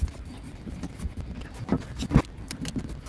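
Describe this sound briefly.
Worm-drive hose clamps being fitted onto a rubber radiator hose and tightened with a screwdriver: light, irregular clicks and knocks of metal and plastic.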